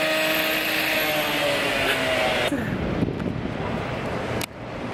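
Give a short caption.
A motor running with a steady drone.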